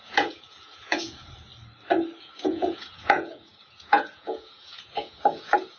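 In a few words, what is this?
spatula stirring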